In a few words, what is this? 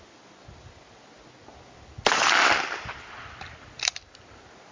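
revolver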